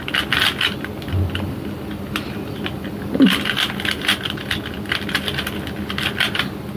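Stickerless 3x3 Rubik's cube being turned by hand: quick runs of light plastic clicks as the layers snap round, in three short flurries through a move sequence.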